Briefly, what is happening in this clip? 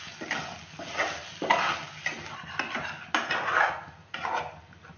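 A spatula stirring and scraping spices and onion-chilli paste around a hot non-stick frying pan, in quick repeated strokes over a steady frying sizzle: the masala frying in oil.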